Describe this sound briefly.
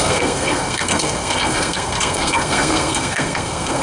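Light, irregular clicks and taps of hands handling the metal chassis and case of a Heathkit SB200 linear amplifier.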